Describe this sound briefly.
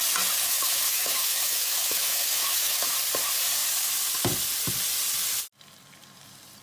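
Thin beef slices sizzling in hot oil in a wok while stirred with a metal ladle, a loud steady hiss with occasional scrapes of the ladle on the pan.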